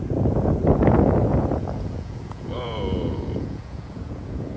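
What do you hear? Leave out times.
Indistinct background voices over wind buffeting the microphone.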